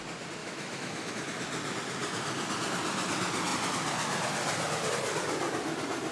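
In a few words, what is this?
train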